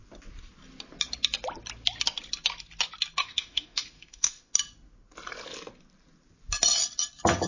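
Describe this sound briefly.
Kitchen prep sounds.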